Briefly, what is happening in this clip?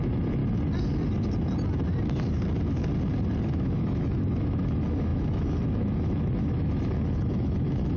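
Steady low rumble of an Airbus A319's jet engines and airflow, heard inside the passenger cabin from a window seat over the wing as the plane climbs out after takeoff.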